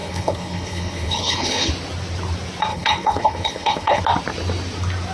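A quick run of about ten sharp, slightly ringing clicks over about a second and a half, like hard objects knocking together, over a low steady hum.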